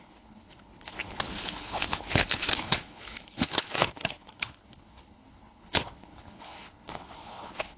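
Paper rustling and crinkling with sharp clicks as a hand-drawn paper sticker is handled, positioned and pressed onto a sketchbook page. The handling is busiest in the first half, with one sharp click later and quieter rubbing near the end.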